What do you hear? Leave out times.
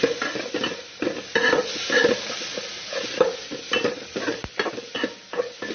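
Metal spoon stirring onions, mustard seeds, curry leaves and dried red chillies frying in oil in a metal pot: irregular scrapes and knocks of the spoon against the pot over a steady sizzle.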